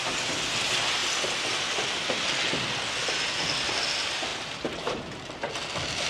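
Steady hiss of rain falling on surfaces, with a few faint knocks.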